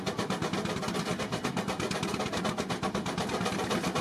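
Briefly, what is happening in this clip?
Baker 23-90 Uniflow steam traction engine running belted to a Prony brake dynamometer, its exhaust a rapid, even beat that holds steady, the engine working under load in a horsepower test.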